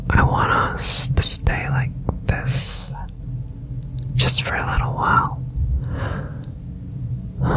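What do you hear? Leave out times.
A man whispering close to the microphone in breathy, unvoiced phrases, with sharp short clicks between them.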